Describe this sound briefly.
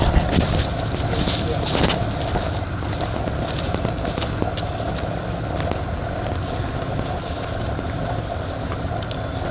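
Footsteps crunching through dry fallen leaves, over a steady low hum of a vehicle engine running.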